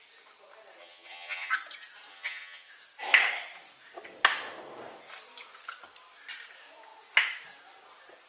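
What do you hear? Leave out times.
Four eggs cracked one by one against a stainless steel pot and dropped in, with sharp knocks of eggshell on metal several times across the stretch and light handling clatter between them.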